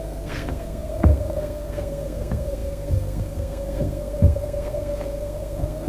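A faint steady hum with soft low thumps at uneven intervals, the strongest about a second in.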